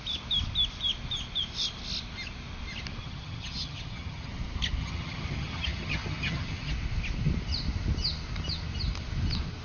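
Muscovy ducklings peeping: a quick run of short high chirps, about four a second, about half a second in, then scattered peeps. A steady low rumble runs underneath.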